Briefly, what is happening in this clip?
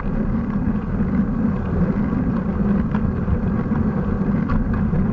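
Steady wind and road noise picked up by a handlebar-mounted bike camera as the bicycle rolls along.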